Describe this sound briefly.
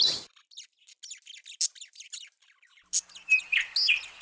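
Fledgling common cuckoo begging to be fed.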